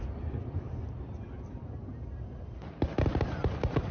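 Aerial fireworks going off: a low rumble, then about three seconds in a rapid string of sharp crackling pops, about ten in just over a second, the loudest sounds here.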